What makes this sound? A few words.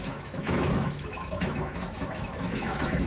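aquarium siphon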